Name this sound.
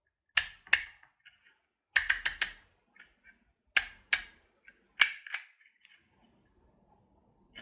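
label maker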